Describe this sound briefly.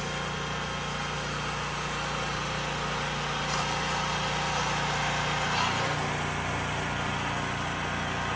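Steady engine drone of a small ride-on asphalt roller compacting a hot asphalt patch.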